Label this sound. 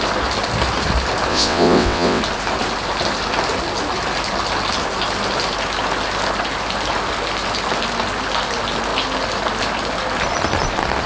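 rain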